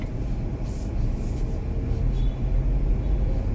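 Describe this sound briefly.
Mazda 3 car driving: a steady low rumble of engine and road noise.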